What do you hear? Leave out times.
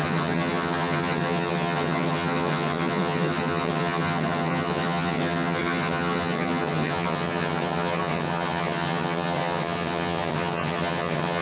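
Water rushing and splashing through a freshly opened breach in a beaver dam: a steady churning flow as the dammed water drains away.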